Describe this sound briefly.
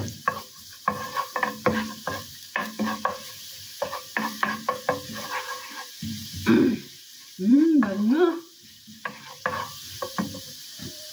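Minced garlic sizzling in hot oil in a ceramic-coated pan, stirred with a wooden spoon that knocks and scrapes against the pan.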